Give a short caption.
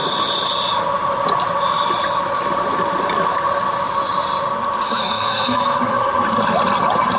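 Scuba diver breathing through a regulator underwater.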